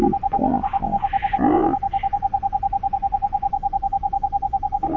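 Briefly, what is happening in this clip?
Slowed-down cockpit audio: a steady, throbbing hum-like tone throughout, with drawn-out, pitch-shifted voice-like sounds coming and going over it.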